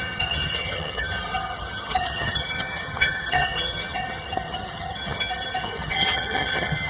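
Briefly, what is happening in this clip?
Alpine cowbells clanking irregularly as cows move about, several bells ringing at different pitches.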